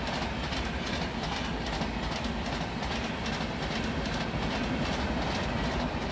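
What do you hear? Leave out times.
Indian Railways express train approaching and passing at speed.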